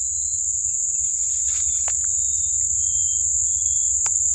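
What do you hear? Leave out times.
Insects shrilling steadily at one high pitch in tropical forest.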